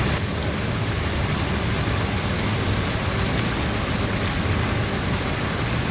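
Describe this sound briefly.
Running water of a creek and a small waterfall spilling over a concrete weir: a steady rushing hiss.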